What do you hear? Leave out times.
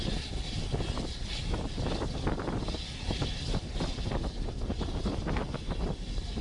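A steam-hauled passenger train running, heard from beside its coaches: a steady low rumble with irregular clatter of wheels over the track and a hiss of rushing air. The train is hauled by BR Standard Class 5 4-6-0 No. 73082 Camelot.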